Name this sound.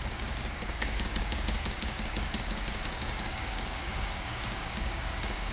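computer keyboard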